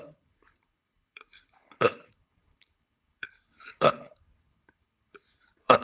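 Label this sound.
man's voice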